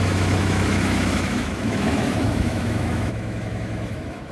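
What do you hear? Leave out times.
Kubota 3.3-litre diesel engine of a miniature-railway diesel locomotive running at raised revs in the cab, building air pressure for the brakes.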